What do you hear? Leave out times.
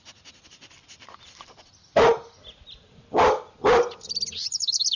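A dog barking.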